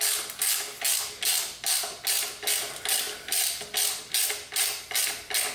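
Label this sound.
ratchet wrench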